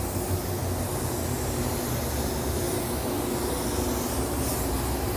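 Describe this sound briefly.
Steady drone of a paint spray booth's ventilation fans, with a low hum, and the hiss of an Iwata gravity-feed spray gun blowing compressed air as it sprays sealer.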